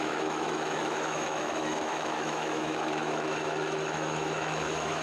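Eurocopter Tiger attack helicopter hovering low: the steady noise of its rotor and twin turboshaft engines, with a thin high whine running above it.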